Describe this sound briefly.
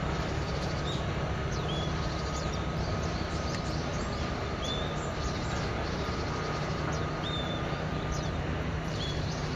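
A mixed flock of small songbirds calling among shrubs: many short, high chirps and thin call notes scattered throughout, over a steady background hum.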